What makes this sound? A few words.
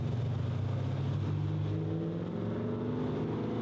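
car engine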